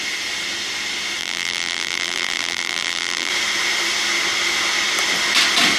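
A steady mechanical hum and hiss with two constant tones, growing slightly louder, with two short clicks about five and a half seconds in.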